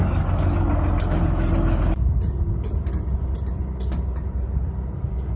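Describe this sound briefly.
Hyundai dump truck's diesel engine running as it drives over a rough dirt track.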